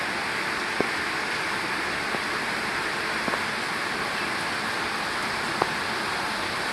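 Heavy rain falling steadily, a dense even hiss, with two sharp ticks about a second in and near the end.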